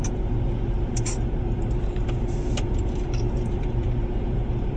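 Steady low hum of a car's engine idling, heard inside the cabin, with a few faint light clicks.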